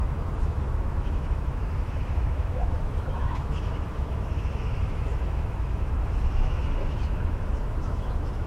Bruno-Apitz-Straße, Berlin Buch, Deutschland - residential area, Sunday evening ambience
Berlin Buch, residential area (Plattenbau), inner yard, domestic sounds, some magpies, dogs, kids playing, Sunday early evening ambience in late Summer
(Sony PCM D50, Primo EM272)